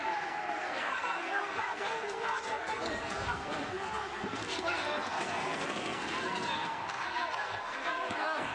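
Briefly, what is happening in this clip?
Several voices shouting and calling out at once around a boxing ring, with scattered thuds and slaps of punches and boxers' feet on the canvas.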